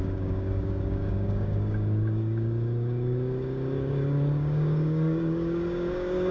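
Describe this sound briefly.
Mini John Cooper Works R56's turbocharged 1.6-litre four-cylinder engine, heard from inside the cabin while driven hard on track. Its pitch rises and falls repeatedly with throttle and gear changes: two low dips.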